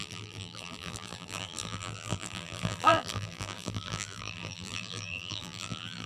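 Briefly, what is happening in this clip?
Hoofbeats of ridden horses galloping on a dirt field, mixed with people's voices.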